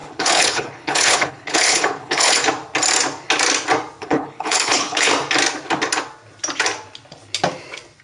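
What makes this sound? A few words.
ratchet wrench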